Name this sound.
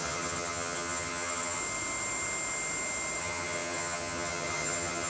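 vacuum cleaner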